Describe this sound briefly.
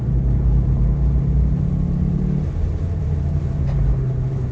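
Car engine accelerating.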